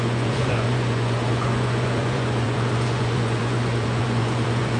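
Steady low mechanical hum with an even hiss over it, from the machinery of an aquarium tank room.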